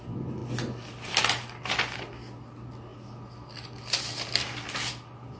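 Bible pages being turned and leafed through by hand: faint, short paper rustles in two clusters, about a second in and again about three and a half to four and a half seconds in.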